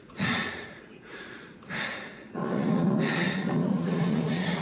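Heavy breaths close to a headset microphone, two short puffs in the first two seconds. From about halfway a steadier, louder low sound sets in and carries on.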